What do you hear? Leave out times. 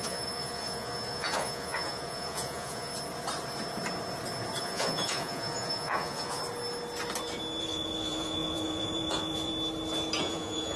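Heavy steel clamps being handled and set onto a steel sand-casting mould box: irregular sharp metal clanks, about ten, over a steady machine hum.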